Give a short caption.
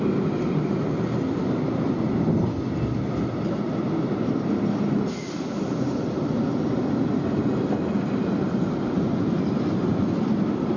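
Freight train of loaded container flat wagons rolling past: a steady rumble of wheels on rails.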